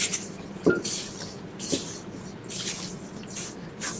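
A spatula stirring and scraping dry, crumbly cookie dough around a stainless steel mixing bowl: repeated short scraping swishes, with a couple of light knocks against the bowl about one and two seconds in. The dough sounds dry because it was made without its egg.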